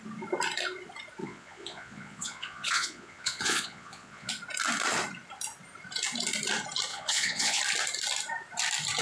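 Clear plastic packing bags crinkling and rustling as figure parts are handled and pulled out of them, in short irregular crackles, the loudest about five seconds in.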